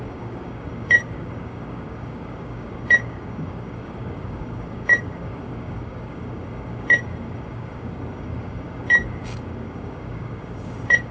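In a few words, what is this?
patient monitor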